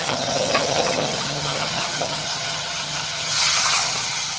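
Onions frying in hot oil in a pan, giving a steady sizzling hiss that swells briefly about two-thirds of the way through and then fades.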